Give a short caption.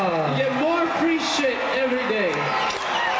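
Men's voices shouting long, drawn-out calls that slide down in pitch, over the steady noise of a concert crowd.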